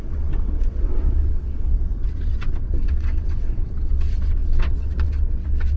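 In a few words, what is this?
car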